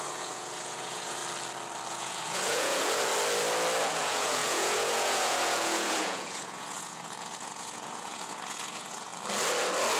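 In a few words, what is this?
dragster engine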